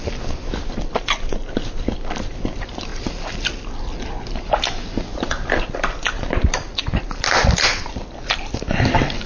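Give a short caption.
A person chewing and biting into seafood from a seafood boil.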